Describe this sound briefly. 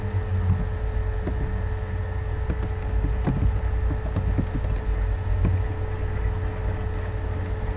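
Steady low rumble with a constant hum, dotted with faint scattered clicks.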